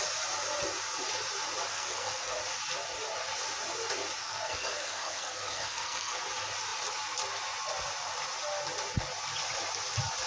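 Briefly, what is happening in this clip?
Fafda strips deep-frying in hot oil in a steel kadai: a steady sizzle, with a few light clicks of the wire skimmer as they are turned in the pan.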